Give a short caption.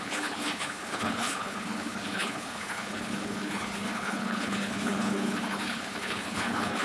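A pencil point scratching and rubbing faintly on paper as drawn shapes are shaded, in short irregular strokes over a low steady hum.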